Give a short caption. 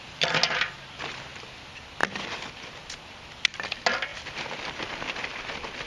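Lumps of hardwood lump charcoal put by hand into a sheet-metal forge coal box, clinking and clattering.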